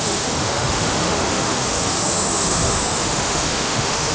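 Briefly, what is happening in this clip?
Hurricane-force wind blowing hard as a dense, steady rushing noise, swelling now and then into hissing gusts.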